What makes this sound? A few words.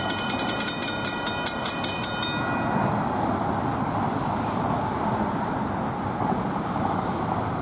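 crossing bell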